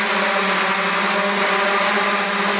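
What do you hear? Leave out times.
DJI F550 hexacopter's six motors and propellers running in a steady hover.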